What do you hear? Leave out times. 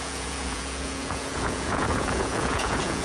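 Fishing boat's engine running with a steady low hum, with wind on the microphone.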